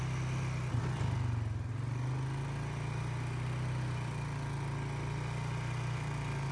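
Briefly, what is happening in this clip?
ATV engine running steadily at low speed on a dirt woods trail, its pitch dipping and rising a few times.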